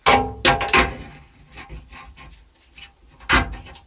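Hand tools, pliers and a spanner, clattering as they are picked up and handled: a sharp clank with a short ring about a third of a second in, a few more clinks over the next second, faint ticks, and another sharp knock about three and a half seconds in.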